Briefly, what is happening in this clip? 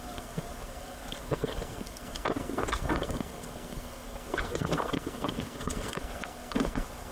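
Hand-assembly noises on a workbench.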